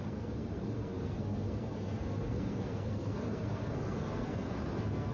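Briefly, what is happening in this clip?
A steady low rumbling wash of noise, like wind and surf, with no breaks or separate events.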